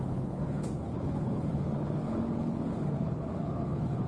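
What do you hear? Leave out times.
MAN D2066 inline-six diesel and ZF EcoLife six-speed automatic of a MAN A95 city bus, heard from inside the passenger cabin as the bus pulls along the road.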